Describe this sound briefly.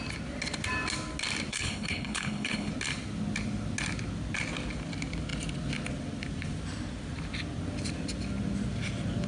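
Handling noise from a small toy helicopter turned over in the hands: scattered light clicks and rattles of its plastic parts.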